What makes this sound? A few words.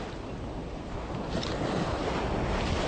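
waves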